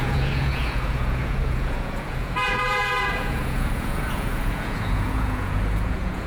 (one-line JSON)
{"title": "Nan Quan Road North, Shanghai - in the street", "date": "2013-11-21 11:41:00", "description": "Walking in the street, The crowd in the street, Traffic Sound, The sound of various transportation vehicles, Binaural recording, Zoom H6+ Soundman OKM II", "latitude": "31.23", "longitude": "121.51", "altitude": "14", "timezone": "Asia/Shanghai"}